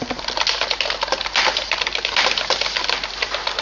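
Marker pen on a whiteboard: quick, irregular taps and short scratching strokes as it writes and draws.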